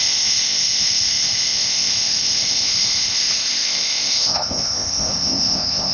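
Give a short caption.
Geo Tracker's four-cylinder engine revved hard again and again with the wheels spinning in deep mud, a stuck 4x4 trying to drive itself out.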